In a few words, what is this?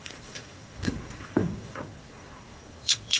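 slime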